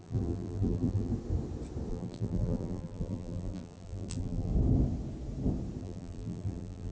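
Rolling thunder rumbling on and on, swelling to its loudest about four and a half seconds in, with a few short sharp ticks over it.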